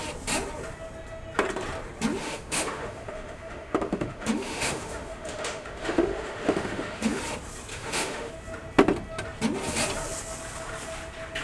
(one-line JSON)
{"title": "Sollefteå, Sverige - Deposit of beer cans and bottles", "date": "2012-07-18 19:41:00", "description": "On the World Listening Day of 2012 - 18th july 2012. From a soundwalk in Sollefteå, Sweden. Deposit of beer cans and bottles. Coop Konsum food shop in Sollefteå. WLD", "latitude": "63.17", "longitude": "17.28", "altitude": "24", "timezone": "Europe/Stockholm"}